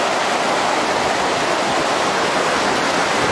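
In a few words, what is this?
creek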